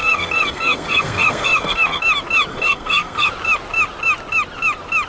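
A gull calling in a long, fast, regular series of short notes, about four a second, each note rising and falling in pitch.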